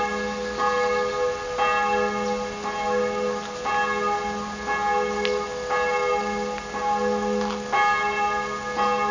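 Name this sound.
church bell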